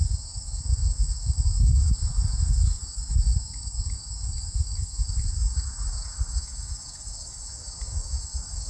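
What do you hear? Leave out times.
Field insects chirring steadily in a high, unbroken drone.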